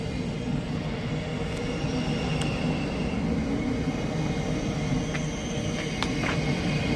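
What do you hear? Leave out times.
Thameslink Class 700 electric multiple unit running past along the platform.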